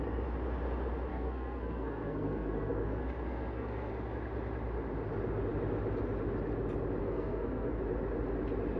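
River express boat's engines running with a steady drone as the boat pulls away from the jetty.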